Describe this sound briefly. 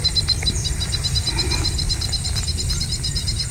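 Insects trilling steadily in a fast, even, high-pitched pulse over a low rumble.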